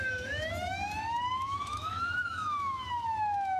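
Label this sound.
siren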